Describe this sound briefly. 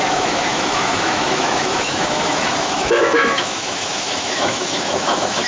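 Steady hiss of a gas burner flame under a steel wok, with a metal ladle clinking and scraping in the wok as spinach curry is cooked.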